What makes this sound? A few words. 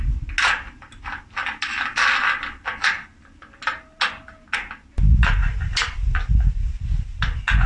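drill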